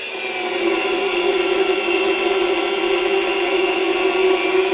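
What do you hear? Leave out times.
Angle grinder with a cut-off disc cutting lengthwise through a rusty metal pipe: loud, harsh, steady grinding.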